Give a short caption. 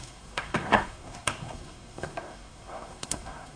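Plastic bag crinkling and rustling as a coiled cable is pulled out of its packaging, with scattered clicks and knocks of the cable being handled.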